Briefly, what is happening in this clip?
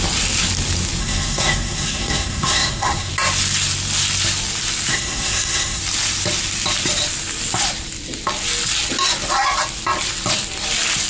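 Ground pork and chili paste sizzling in a hot wok as they are stir-fried, with a metal spatula scraping and clicking against the wok throughout.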